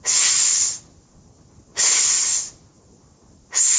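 A woman saying the pure 's' phonics sound, a drawn-out 'sss' hiss, three times, each lasting under a second.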